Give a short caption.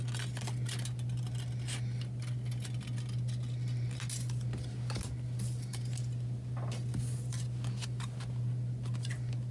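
Red-handled scissors snipping around a marked circle in a sheet of cellophane: a run of irregular short snips and small clicks, with a steady low hum underneath.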